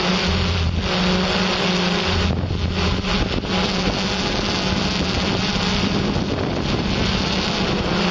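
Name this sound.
wind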